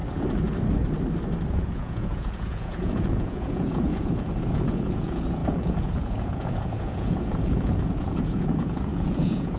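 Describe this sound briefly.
Wind buffeting the camera's microphone: a loud, rough low rumble that keeps surging and easing without a break.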